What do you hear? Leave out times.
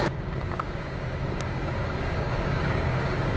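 Steady engine and tyre noise heard from inside a 2010 Chevy Cobalt's cabin while it drives at about 30 mph with the engine near 2,000 rpm.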